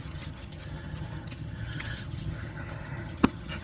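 A dog moving about quietly on dry grass during play, with one sharp click near the end.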